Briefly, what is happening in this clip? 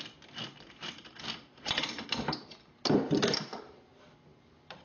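Socket ratchet clicking in quick runs and metal parts clanking as the mounting bolts are backed out of a window regulator's motor.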